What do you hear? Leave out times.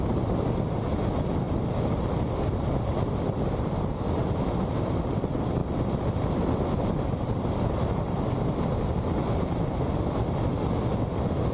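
Steady rush of wind across a hood-mounted camera's microphone on a car driving at high speed, with the car's running and tyre noise blended in.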